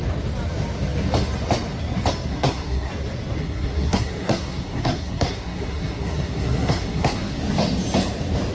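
Engine-less multiple-unit passenger train running past at speed: a steady wheel-on-rail rumble with a sharp clickety-clack as the wheels cross rail joints. The clicks come in pairs about a third of a second apart, a pair every second or so.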